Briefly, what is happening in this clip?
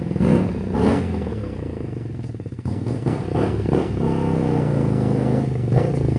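Cruiser motorcycle engine running after being started, its note rising and falling with the throttle as the bike is ridden.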